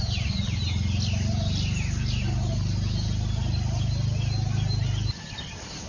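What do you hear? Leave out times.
Many birds chirping, with short chirps throughout.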